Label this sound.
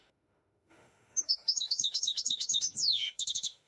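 canary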